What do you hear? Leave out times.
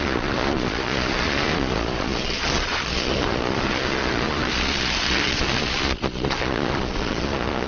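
Loud, steady wind noise of skydiving freefall blasting across a helmet-mounted camera's microphone.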